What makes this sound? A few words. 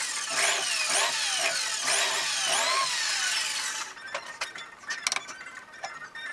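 electric drill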